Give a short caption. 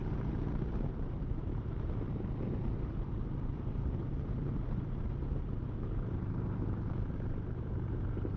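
2018 Harley-Davidson Heritage 114's Milwaukee-Eight 114 V-twin running steadily at highway cruising speed, mixed with wind and road noise.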